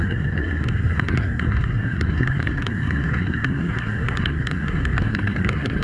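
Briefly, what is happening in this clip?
Steady rumble of wind and road noise at a vehicle-mounted camera travelling at road speed, with a constant high hum running over it.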